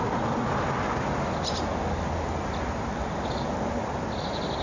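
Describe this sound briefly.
A vehicle passing.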